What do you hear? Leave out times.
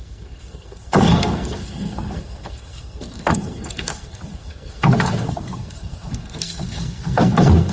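A handful of knocks and thuds at uneven intervals, with rustling between them.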